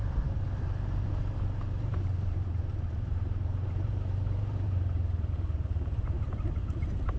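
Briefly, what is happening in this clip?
Small motorcycle engine running steadily at low speed along a rough dirt track.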